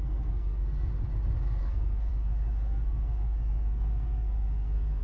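RAM 5500's 6.7-litre Cummins turbo-diesel inline-six running at a steady low idle as the truck creeps slowly in reverse.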